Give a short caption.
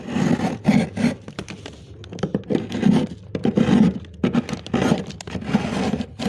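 A metal curry spoon scraping and crunching through thick freezer frost. The crunches come in two long runs of rapid, crisp strokes.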